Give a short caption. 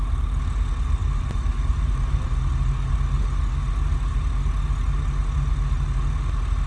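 A motor yacht's twin diesel engines idling, a steady low rumble with a constant hum over it.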